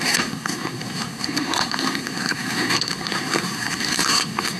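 Small cardboard knife box being opened by hand: the end flap pulled and torn open with crinkling paper, punctuated by a few sharp snaps, the loudest about half a second in and just before two seconds.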